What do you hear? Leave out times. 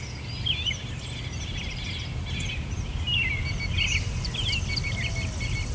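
Nature ambience: many small birds chirping and twittering over a steady low rumble.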